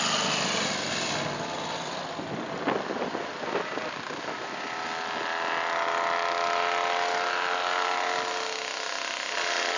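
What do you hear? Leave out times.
Vintage racing motorcycles running at speed as they approach and pass along the course, the engine note swelling and changing pitch as they go by.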